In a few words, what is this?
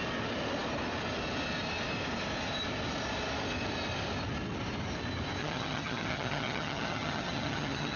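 freight train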